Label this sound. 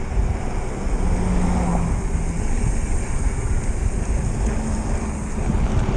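wind noise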